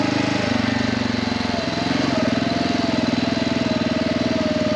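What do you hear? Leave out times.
Dual-sport motorcycle engine running while riding, at steady revs that ease slowly lower.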